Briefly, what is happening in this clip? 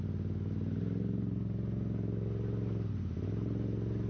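Can-Am Outlander 850 ATV's V-twin engine running while riding a trail.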